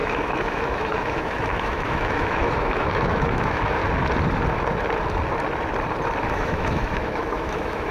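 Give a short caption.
Bicycle tyres rolling over a gravel path, a steady rushing noise with fine scattered ticks, mixed with wind buffeting the microphone.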